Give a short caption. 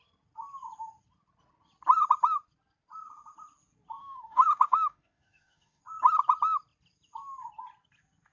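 Zebra dove (perkutut) cooing.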